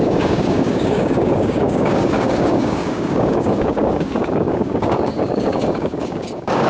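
Electric train running along the track, heard through an open side window: a steady rumble of wheels and running gear mixed with wind on the microphone. The noise drops for a moment near the end, then returns suddenly.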